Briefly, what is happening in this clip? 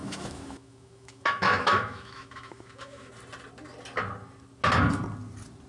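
A few knocks as steel rails are set in place.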